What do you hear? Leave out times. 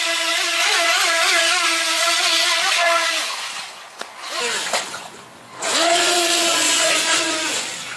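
Electric motor of a small RC racing boat whining, its pitch rising and falling again and again as the throttle is worked.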